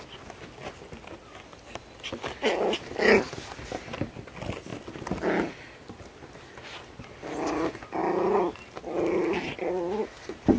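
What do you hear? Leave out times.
Five-week-old Pomsky puppies vocalising in play. There are a few short calls early on.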